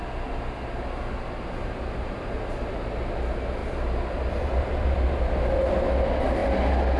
New Taipei City, Taiwan - In the subway